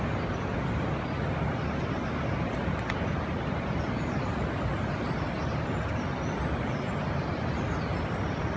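Steady low rushing outdoor noise, such as wind or distant flowing water, with faint high bird chirps about halfway through and a single sharp click about two and a half seconds in.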